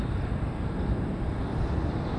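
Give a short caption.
Jet airliner engines.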